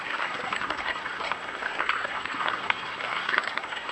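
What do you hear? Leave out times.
Shallow stream running and trickling over stones and mud, a steady even water sound.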